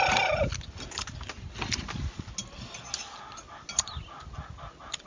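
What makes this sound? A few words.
rooster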